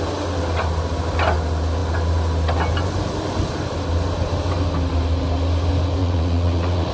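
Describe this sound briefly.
JCB 210 tracked excavator's diesel engine running steadily under digging load, its note wavering up and down as the hydraulics work.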